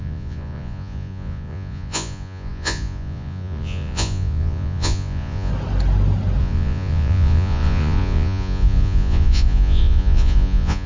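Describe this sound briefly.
Click-type torque wrench set to 100 ft-lbs, pulled on a car wheel's lug nut.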